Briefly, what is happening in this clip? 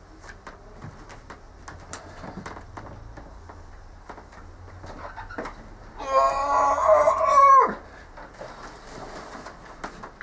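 Scattered light knocks and clicks of things being handled.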